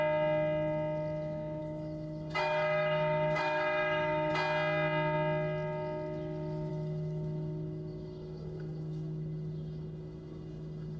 Soundscapes > Urban
250629 08h05 Albi Church of St. Salvy - Bells - MKE600
Subject : Recording the Church of St. Salvy with a shotgun mic aiming for the bells. Date YMD : 2025 June 29 Morning 08h05 (probably like 08h04 and 50s or there about.) Location : Church of St. Salvy Albi 81000 Tarn Occitanie France. Sennheiser MKE600 with stock windcover P48, no filter. Weather : Sunny no wind/cloud. Processing : Trimmed in Audacity. Notes : There’s “Pause Guitare” being installed. So you may hear construction work in the background.